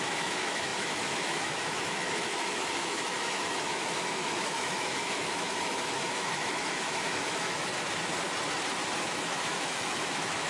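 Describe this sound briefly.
Cabin noise of a Bell 206L4 LongRanger turbine helicopter in cruise: a steady rotor and engine drone with a constant high whine.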